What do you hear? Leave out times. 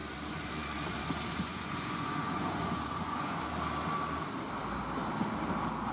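Queensland Railways 2000-class diesel railmotors passing close by: engine hum and wheel-on-rail rumble growing louder, with a whine and a few sharp clicks from the running gear.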